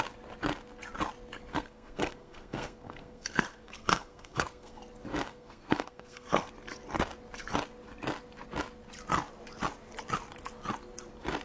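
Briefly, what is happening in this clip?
Close-miked crunching and chewing of shaved ice, a fast, uneven run of crisp crunches as mouthfuls of the ice are bitten through.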